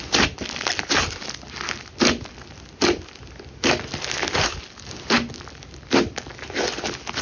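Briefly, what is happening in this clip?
Hands squeezing, pressing and stretching a large mass of slime mixed with small foam beads.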